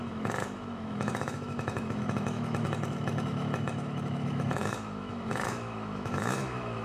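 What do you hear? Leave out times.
Hot Yamaha two-stroke motorcycle engine with an aftermarket Boban C33 exhaust being revved on the stand in repeated short throttle blips, its pitch rising and falling each time.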